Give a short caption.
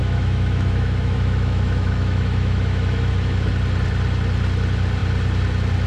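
Toyota 1FZ-FE 4.5-litre inline-six idling steadily on a cold start after a top-end rebuild, nice and quiet.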